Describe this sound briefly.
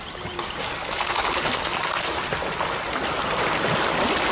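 Water sloshing and splashing around an inflatable ring float as the rider paddles with his hands.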